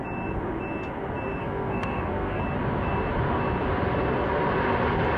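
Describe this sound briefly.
Airbus A330 jet engines running with a steady high whine.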